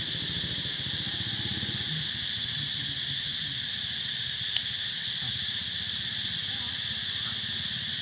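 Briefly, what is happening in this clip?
A steady, unbroken high-pitched insect drone.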